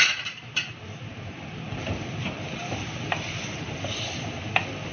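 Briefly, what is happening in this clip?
Chopped tomatoes tipped from a glass bowl into a clay pot of frying mutton mince.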